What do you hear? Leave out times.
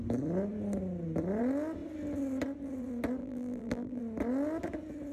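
Volkswagen Jetta 3's VR6 engine idling and blipped in several short revs.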